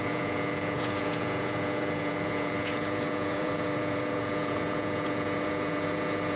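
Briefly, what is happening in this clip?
Steady electrical mains hum, a constant buzz made of several steady tones, with a few faint light clicks.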